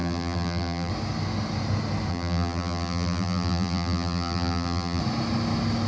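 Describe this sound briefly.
Hitachi Zaxis 210F excavator's diesel engine running steadily at a constant speed.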